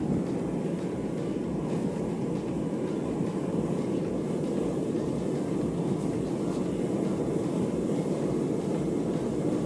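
Gas burner firing into a metal-melting furnace: a loud, steady rumbling rush of flame that comes in suddenly and holds even.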